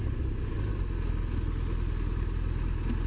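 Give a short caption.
BMW R1200RT motorcycle's boxer twin engine running as the bike is ridden slowly through city traffic: a steady low rumble.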